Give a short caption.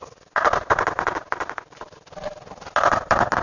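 Rapid tapping of a mallet on a ceramic wall tile to bed it into the adhesive, in four bursts of quick knocks with short pauses between.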